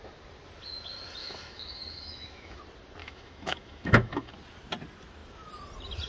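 Hatchback tailgate being opened: a few sharp clicks of the latch release, the loudest about three and a half seconds in, then the tailgate lifting. Birds chirp faintly in the background.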